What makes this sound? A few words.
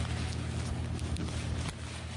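machine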